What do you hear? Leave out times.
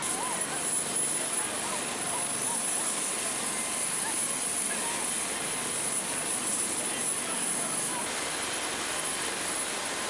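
A helicopter running steadily.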